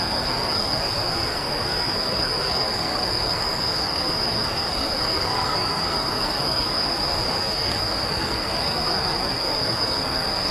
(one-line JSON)
{"title": "達保農場, 達仁鄉, Taitung County - Early morning in the mountains", "date": "2018-04-06 05:04:00", "description": "Early morning in the mountains, Insect noise, Stream sound, Birds sound\nZoom H2n MS+XY", "latitude": "22.45", "longitude": "120.85", "altitude": "241", "timezone": "Asia/Taipei"}